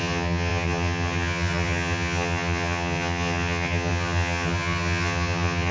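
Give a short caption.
Loud, steady rush of freefall wind buffeting a skydiver's body-mounted camera microphone, heaviest in the low end.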